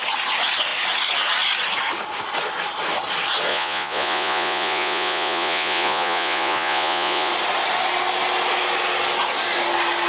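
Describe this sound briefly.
Vacuum cleaner running steadily.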